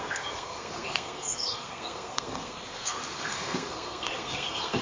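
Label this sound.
birds, footsteps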